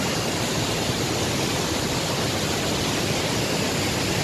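Waterfall nearby: a steady, even rush of falling water.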